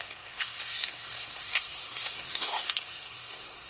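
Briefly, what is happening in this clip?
Cardstock pages and flaps of a handmade paper folio rustling and brushing as hands open and close it, with scattered sharp taps and clicks. A faint steady high hiss runs underneath.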